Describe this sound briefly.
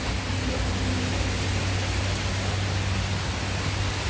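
Steady background hiss with a faint low hum underneath, unchanging throughout, with no distinct event standing out.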